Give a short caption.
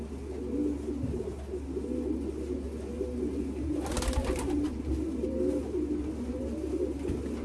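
Many racing pigeons cooing continuously inside a loft, their calls overlapping without pause over a steady low hum. A few brief sharp rustles or knocks stand out.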